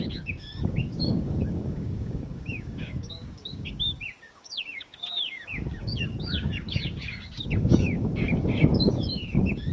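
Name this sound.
songbird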